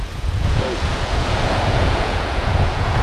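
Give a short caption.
Wind buffeting the microphone in a steady low rumble, over the rush of surf breaking on a shingle beach.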